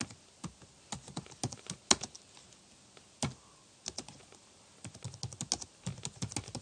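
Typing on a computer keyboard: separate keystrokes at an uneven pace, a few scattered clicks at first, then a quicker run of keys from about five seconds in.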